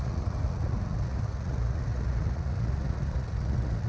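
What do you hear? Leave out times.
Steady low rumble and road noise from a moving vehicle, unbroken throughout.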